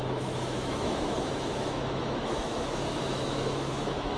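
Steady machinery noise with a low hum, which stops about four seconds in.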